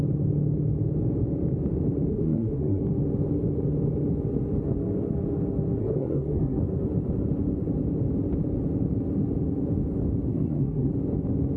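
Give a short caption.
Motorcycle engine running steadily at cruising speed, its pitch drifting gently up and down, over a continuous low rumble of wind and road noise.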